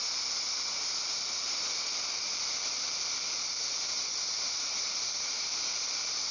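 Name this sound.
pressure cooker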